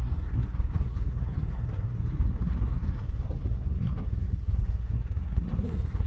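Steady low rumble aboard a fishing boat out on the sea.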